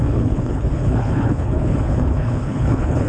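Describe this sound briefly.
Steady wind rushing over a bike-mounted action camera's microphone at about 25 mph, mixed with the hum of tyres on the road.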